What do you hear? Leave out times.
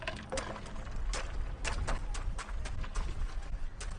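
Rapid sharp clinks and knocks of glassware and utensils being handled at a juice stall, over a steady low rumble.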